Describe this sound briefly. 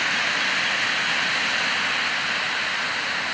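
Ocean surf washing onto the beach in a steady hiss.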